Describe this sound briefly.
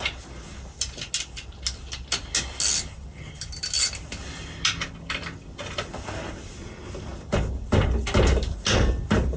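Metal hand tools clinking and clattering.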